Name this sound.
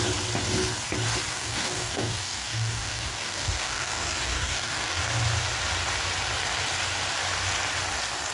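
frying vegetables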